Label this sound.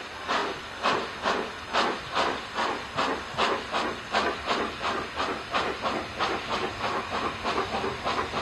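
steam locomotive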